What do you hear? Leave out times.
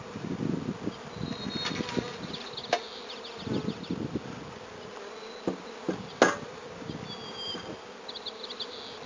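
Honeybees buzzing steadily in a cloud around an open hive, with a few sharp knocks as the wooden hive cover and boxes are handled.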